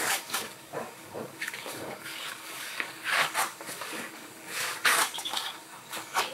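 Blue painter's tape being peeled off a PVC board and a paper sink template crinkling as it is lifted: faint, irregular rasps and rustles, a few louder ones in the second half.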